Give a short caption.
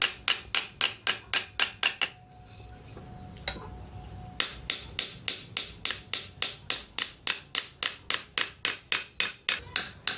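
Corded electric drill boring through wooden knife-handle scales, its whine rising and falling as the bit bites and eases.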